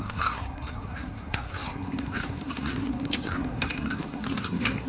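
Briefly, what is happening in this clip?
Close-up crunching and chewing of crispy Korean old-style fried chicken: many sharp, irregular crackles as the thin fried skin is bitten and torn.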